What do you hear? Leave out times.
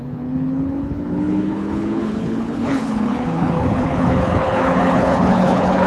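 Street cars at a drag strip launching and accelerating hard, engines revving up in pitch and dropping back at each gear change.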